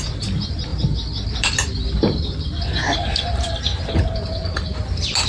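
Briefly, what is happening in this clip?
Small birds chirping repeatedly in short high calls, with a few sharp clicks, likely a metal spoon against a ceramic plate, over low background noise.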